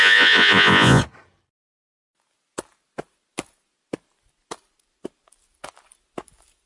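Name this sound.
horse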